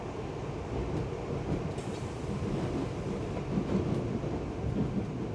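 Cabin running noise of a JR Hokkaido 785 series electric train: a steady low rumble from the wheels and running gear, with a few faint clicks, as the train nears its terminal station.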